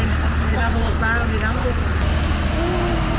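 Voices of passers-by in snatches over a steady low rumble.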